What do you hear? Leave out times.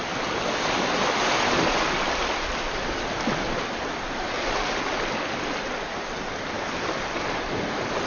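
Ocean waves washing in.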